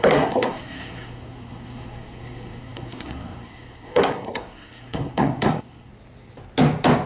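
Wooden leveling wedges being tapped and knocked into place between the slate of a pool table and its leveling brace: scattered light knocks, a short cluster midway, then a quick run of taps near the end.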